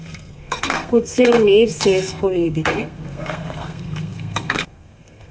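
Water pours briefly into a pressure cooker at the start, then a steel perforated ladle clinks, knocks and scrapes against the aluminium pot as the rice and vegetables are stirred, a string of sharp metal-on-metal strikes that stops about four and a half seconds in.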